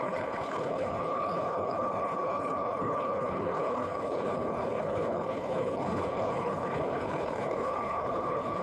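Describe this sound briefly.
McDonnell Douglas MD520N NOTAR helicopter hovering: its turbine gives a steady high whine over dense, even engine and rotor noise.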